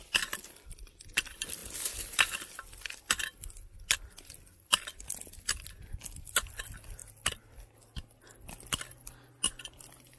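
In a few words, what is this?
stones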